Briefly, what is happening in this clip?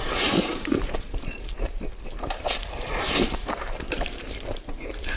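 Close-miked eating sounds: a person chewing and slurping wide oil-splashed noodles (youpo mian), with many short wet mouth clicks and a few longer slurps.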